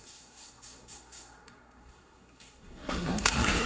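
Pump-spray bottle of facial setting spray misting onto the face: quiet at first, then a louder hiss about three seconds in.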